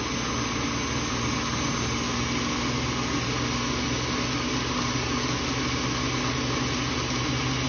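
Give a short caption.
Countertop blender motor running steadily as it mixes a thin batter, its pitch creeping up slightly.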